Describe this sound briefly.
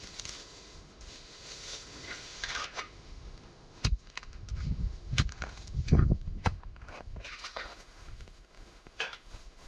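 Dry Japanese silver grass stems rustling and crackling as they are pulled and handled.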